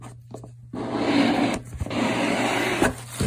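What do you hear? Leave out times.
Hands opening a watch presentation box and sliding a leather pouch out of it: a few light taps.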